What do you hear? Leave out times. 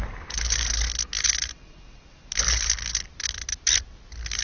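FPV-Raptor 1600 model plane skidding through long grass after landing.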